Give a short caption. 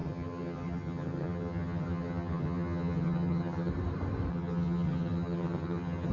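Car ferry's engines and propellers running as it pulls away from the quay: a steady low drone with humming tones that swell and fade, over churning water.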